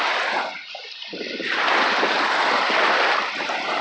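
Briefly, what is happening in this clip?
Small waves washing onto a sandy lake shore.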